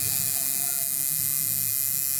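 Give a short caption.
Tattoo machine buzzing steadily as the needle works into the skin, a loud, even electric buzz.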